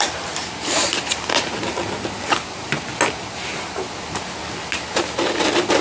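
A cardboard shipping box being worked open by hand: irregular sharp clicks and taps from the flaps and packing tape, with a light rustle building near the end.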